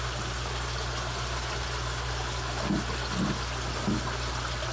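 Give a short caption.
Steady trickle of water running into a koi pond.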